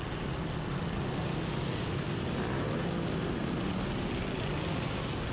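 Dirt bike engines running together in a pack, a loud, steady drone that wavers slightly in pitch.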